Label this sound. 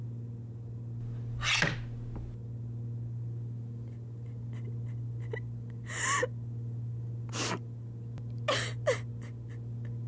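hum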